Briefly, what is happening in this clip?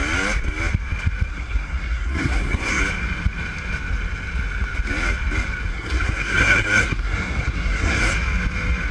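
On-board sound of a dirt bike engine revving up and down as the rider works the throttle along a rough trail, with frequent knocks from the bumpy ground.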